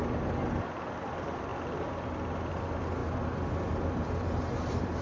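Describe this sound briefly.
A river cruise boat's engine running steadily under way, heard from inside the cabin, its low hum swelling and easing a few times.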